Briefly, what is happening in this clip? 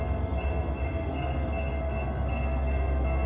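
SunRail diesel locomotive passing close by, its engine giving a loud, steady low rumble.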